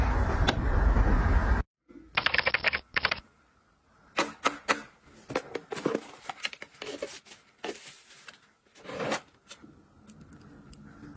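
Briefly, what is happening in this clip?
Fingernails and fingers handling cosmetic containers and packaging, an irregular run of sharp clicks and taps on hard plastic and glass with softer rubbing in between.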